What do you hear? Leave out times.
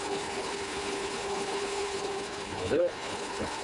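Metal lathe running with a steady multi-tone whine from its motor and drive as it spins an aluminium part in the chuck.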